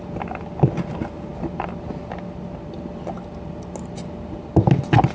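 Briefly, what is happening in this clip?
Close-up eating sounds: a metal spoon clicking and scraping against a plastic food tub, with chewing in between.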